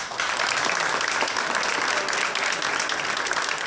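Crowd applauding: many hands clapping, starting suddenly just after the start and carrying on steadily.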